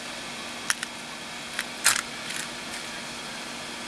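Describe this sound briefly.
A few sharp clicks and a brief rattle of small loose screws shaken in a plastic cup, over a steady background hiss with a faint hum.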